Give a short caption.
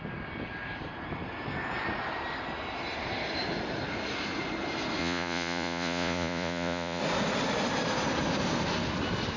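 Twin-engine jet airliner on final approach passing close by.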